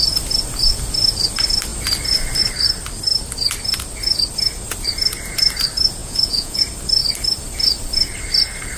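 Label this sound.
cricket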